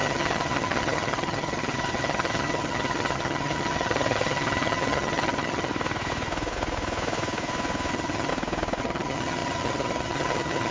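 Helicopter in flight: a continuous rapid rotor chop with a steady high turbine whine over it.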